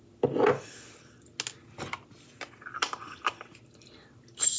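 Small mouth and lip sounds from a hard honeycomb lip-mask applicator pressed and worked against the lips: one short loud sound about half a second in, then a few small scattered clicks. A rustling hiss follows near the end.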